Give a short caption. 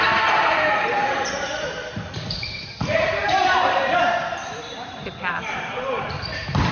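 Volleyball rally in a gym hall: the ball knocked back and forth amid players' and spectators' calls.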